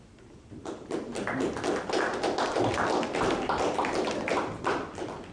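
A small audience applauding: a burst of many hands clapping that starts about half a second in and fades out near the end, lasting about four seconds.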